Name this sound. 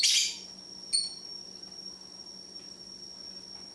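lovebird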